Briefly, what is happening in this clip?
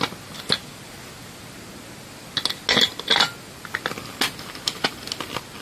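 Batteries being fitted into Furby battery compartments: faint, irregular small plastic clicks and scrapes in several short clusters.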